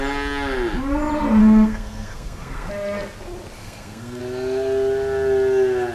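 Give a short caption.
Cattle mooing: two long, drawn-out moos with a shorter call between them, each bending down in pitch as it ends.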